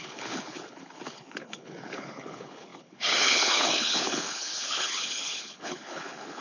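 Inflatable camping pillow being blown up by mouth: a long breath blown into its valve ends just after the start. After a pause of about three seconds comes a second long blow, lasting about two and a half seconds.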